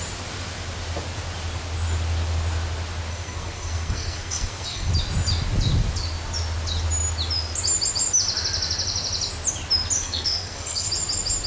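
A songbird singing a run of short, high, descending notes, with a fast trill about seven to nine seconds in, over a low steady rumble and a soft thump near the middle.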